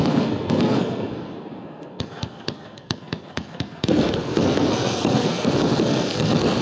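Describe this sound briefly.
A 100-shot fireworks cake with crackling palm effects firing in a fast run of shots and bursts.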